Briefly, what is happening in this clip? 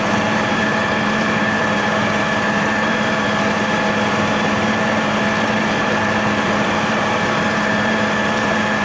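John Deere 8100 tractor's six-cylinder diesel running steadily under load, driving a John Deere 946 discbine mower-conditioner as it cuts standing hay. A continuous low hum with a steady high whine over it, unchanging throughout.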